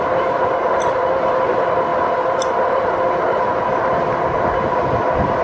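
2018 RadMini fat-tyre electric bike riding at about 22 mph: a steady whine from its geared rear hub motor and knobby fat tyres over road and wind noise, with two faint ticks early on.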